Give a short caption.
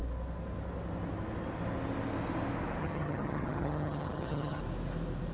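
Tatra heavy truck's diesel engine running as it drives along the road, with tyre and road noise.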